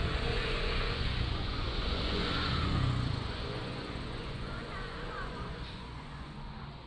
Juguang Rd., Jincheng Township - Walking in the Street
Walking in the Street, Traffic Sound, Various shops, Tourists
福建省, Mainland - Taiwan Border, 3 November 2014, 18:08